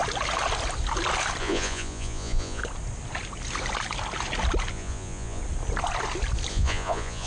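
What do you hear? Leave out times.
Handling and footstep noise: scattered rustles, clicks and knocks as a landed bass is carried on the line up a grassy, dirt pond bank and taken in hand, over a steady low rumble.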